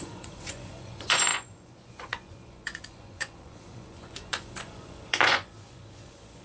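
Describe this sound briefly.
Cordless DeWalt drill-driver running in short bursts to back screws out of a chainsaw's housing.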